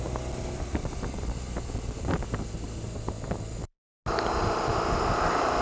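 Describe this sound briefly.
BMW R1200RT's flat-twin engine running while riding, with wind rush.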